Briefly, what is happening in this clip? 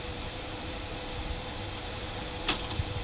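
Rock-Ola 447 jukebox changer mechanism cycling after a record has played.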